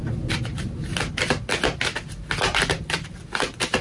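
A deck of tarot cards being shuffled by hand: a faint, irregular run of short card snaps and flicks, several a second.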